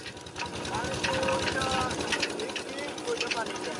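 Single-cylinder 'Peter' diesel engine running steadily, driving a sugarcane crusher, with a fast, even chugging beat. Voices are faint in the background.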